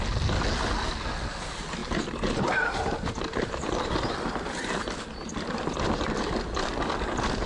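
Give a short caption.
Cube Stereo Hybrid 140 electric mountain bike ridden fast down a dirt singletrack: tyres on loose dirt and stones with a steady rumble, and the bike rattling and knocking over bumps.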